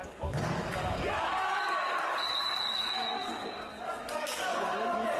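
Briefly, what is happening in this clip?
Indoor futsal play on a hard hall court: the ball kicked and bouncing, with players' voices shouting in the echoing hall.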